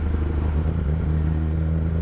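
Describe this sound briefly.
Kawasaki ZX-10R inline-four through a Graves race exhaust, running steadily.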